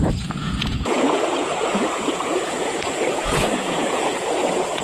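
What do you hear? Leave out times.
A few handling clicks and a brief splash of water.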